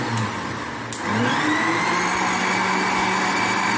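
Electric mixer grinder blending a mango, jaggery and milk shake: a short pulse of the motor rising then falling in pitch, a click, and then the motor spins up about a second in and runs steadily.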